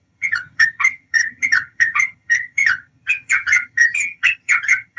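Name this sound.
bulbul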